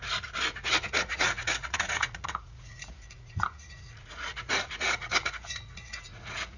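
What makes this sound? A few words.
knife scraping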